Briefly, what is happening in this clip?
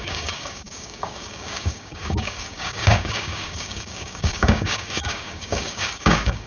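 Hands kneading and squeezing a wet ground-meat and tapioca-flour mixture in a plastic bowl: soft squelching of the meat, with four sharper knocks of the hand against the bowl.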